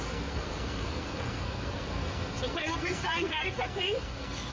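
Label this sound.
traffic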